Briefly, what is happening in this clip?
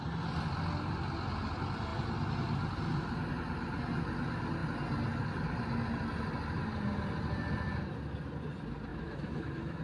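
Diesel engines of a Cat crawler excavator and a crawler bulldozer running steadily while they work the mud.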